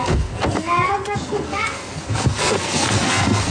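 Indistinct children's voices: short high calls without clear words, mixed with several sharp knocks and clatters.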